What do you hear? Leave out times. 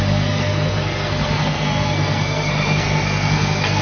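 LG front-loading washing machine running.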